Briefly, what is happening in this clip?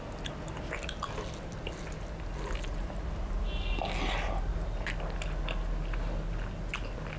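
A person chewing and biting into crispy deep-fried rohu fish and rice, with irregular crisp crunches and clicks.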